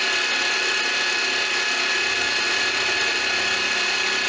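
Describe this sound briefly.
Manual milling machine running steadily with a steady whine from the spindle drive, while an end mill takes a light finishing pass along the side of an aluminum extrusion.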